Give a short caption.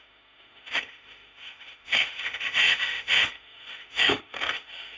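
Snow crunching in a run of short, scratchy crunches.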